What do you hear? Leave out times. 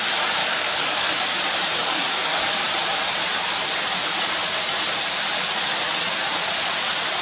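A tall waterfall, about 98 m high, plunging onto rocks and into a pool: a steady, unbroken hissing rush of falling water.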